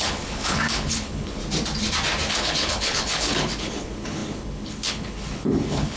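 Kitchen knife sawing through a mandarin's peel in a run of quick short scraping strokes, followed by a few light knocks near the end.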